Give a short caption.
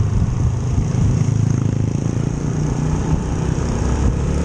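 Yamaha scooter engine running steadily while riding at road speed, with an even low hum and road noise.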